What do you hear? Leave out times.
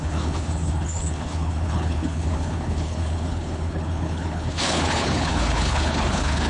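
Multiple tie tamper's engine running with a steady low drone.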